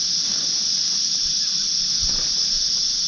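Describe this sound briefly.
Steady, high-pitched insect chorus droning without a break.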